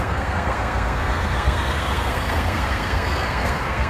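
Steady low rumble and hiss of distant road traffic, with no distinct events standing out.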